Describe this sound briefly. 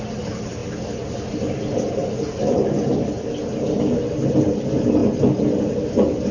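Steady rush like running water.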